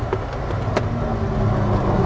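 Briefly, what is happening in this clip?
Porsche 986 Boxster S 3.2-litre flat-six race car heard from inside the cabin, accelerating hard with the engine note climbing and dropping back at several upshifts.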